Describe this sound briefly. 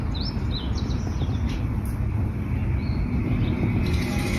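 Swallows twittering.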